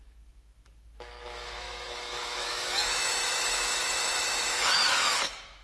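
Cordless drill-driver running at the end of a motorcycle handlebar for about four seconds. Its whine steps up in speed twice, then cuts off suddenly.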